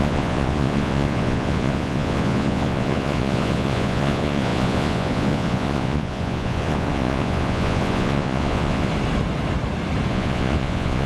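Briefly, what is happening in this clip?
Ocean surf breaking on a rocky shore.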